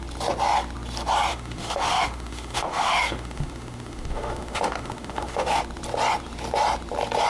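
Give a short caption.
Kitchen knife chopping peeled tomatoes on a wooden cutting board: runs of quick knocks of the blade against the wood, broken by short pauses.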